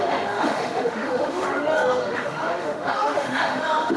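Several people talking at once: overlapping conversational chatter among a seated group, with no single voice standing out.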